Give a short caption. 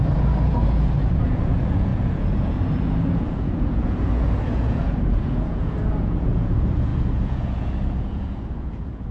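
City street traffic, with a bus engine running close by and road vehicles passing.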